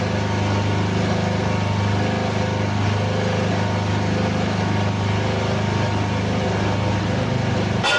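Hydraulic forklift-tire press running steadily under load as it forces the rim out of a solid 700-12 forklift tire. Near the end comes a single sudden loud bang as the rim breaks free of the tire, hard enough to shake the camera.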